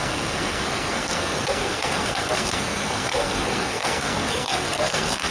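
A katana slicing again and again through an upright green target stalk: about ten sharp clicks in quick succession, starting about one and a half seconds in and lasting roughly four seconds.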